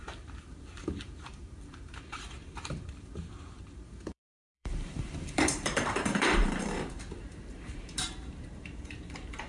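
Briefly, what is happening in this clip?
Rottweiler puppy at play: faint scattered clicks and taps.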